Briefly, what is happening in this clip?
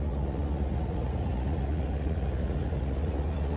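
An engine running steadily at a constant low speed: a loud, deep, even drone that does not rev up or down.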